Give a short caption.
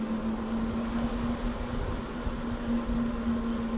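Knobby mountain-bike tyres humming on smooth fresh asphalt, one clear tone that slowly falls in pitch as the bike slows, over a low wind rumble on the microphone.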